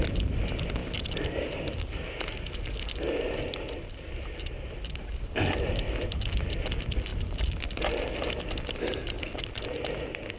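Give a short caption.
Mountain bike riding a dirt single-track, heard from the bike: a steady low rumble of tyres on the trail with many sharp clicks and rattles from the bike and loose ground.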